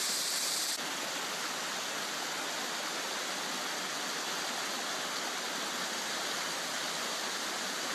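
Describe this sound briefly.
Small waterfall splashing steadily into a rock pool.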